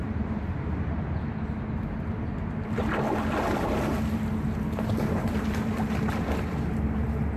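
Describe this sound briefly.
Shallow creek water running, with dogs splashing through it.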